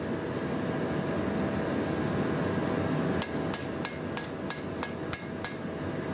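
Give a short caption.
Hand hammer striking a pattern-welded sword blade on the anvil while it is forged: three runs of blows, each about seven or eight long, the anvil ringing after the strikes in the first two runs and the last run lighter and quicker. Under them is a steady blowing noise from the forge.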